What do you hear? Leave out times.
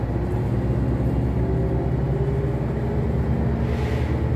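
Renault Citybus 12M city bus heard from inside the passenger cabin, its diesel engine and drivetrain running.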